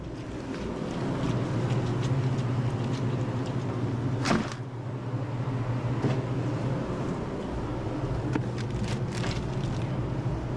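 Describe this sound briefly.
Steady low hum of a walk-in beverage cooler's refrigeration unit, dipping briefly a few times, with a handful of sharp knocks as shrink-wrapped packs of cans are set down on the cooler shelves.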